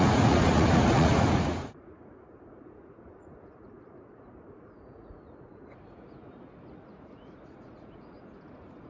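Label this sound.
stream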